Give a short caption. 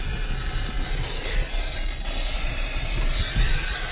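Car interior noise while driving on a rough dirt track: a steady low rumble of engine and tyres with a broad hiss over it.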